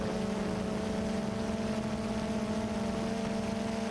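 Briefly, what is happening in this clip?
DJI quadcopter's electric motors and propellers whining steadily, heard loud and close from the camera on board.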